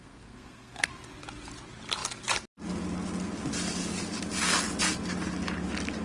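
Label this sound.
sponge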